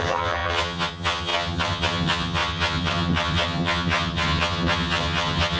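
A fast, irregular run of sharp taps, several a second: Orbeez water beads thrashed by kicking legs and pelting the bathtub and tiled walls.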